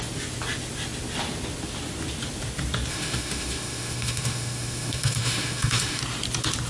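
Typing on a laptop keyboard: faint, scattered keystrokes, then a run of louder, quicker key taps from about four and a half seconds in.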